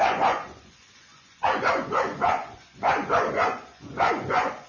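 Black Labrador puppy barking: two barks, a short pause, then a quick run of about eight more.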